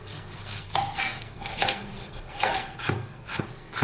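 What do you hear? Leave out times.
Kitchen knife chopping vegetables on a wooden cutting board: sharp chops in quick runs of several strokes, with pauses between.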